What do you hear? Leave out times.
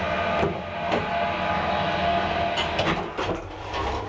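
Old Express passenger lift car travelling: a steady mechanical hum and rumble with several held tones.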